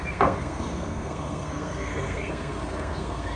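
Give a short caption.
House sparrows chirping: short rising cheeps repeated in little runs of two or three.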